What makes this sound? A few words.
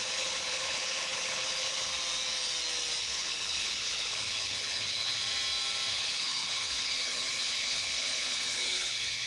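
angle grinder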